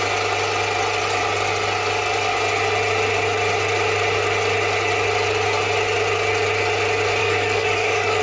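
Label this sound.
metal lathe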